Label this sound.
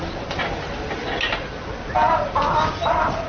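chicken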